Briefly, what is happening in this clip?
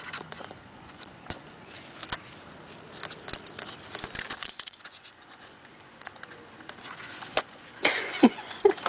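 Smooth Fox Terrier puppy scuffling and mouthing right up against the camera.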